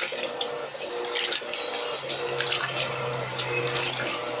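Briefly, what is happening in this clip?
Electrolux Turbo LT12B top-loading washing machine agitating a load in a full tub of water.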